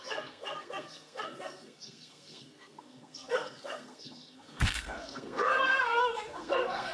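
Dog barking in a quick series of short barks, then a single loud, sharp smack about four and a half seconds in, followed by a run of wavering high-pitched sounds.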